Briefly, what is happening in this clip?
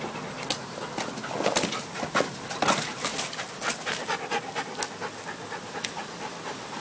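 Dogs panting during rough play, faint.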